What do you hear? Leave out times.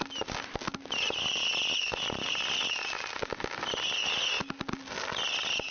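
Fireworks going off in a dense run of sharp crackling pops.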